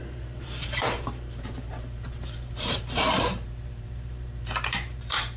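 Bolt-extractor sockets and their case being handled: a sharp click about a second in, a brief scraping rub around three seconds, then a few small clicks and one sharp click near the end.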